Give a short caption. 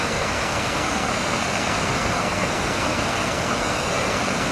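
Christine Falls, a waterfall plunging through a narrow rock gorge, rushing in a steady, loud wash of water noise.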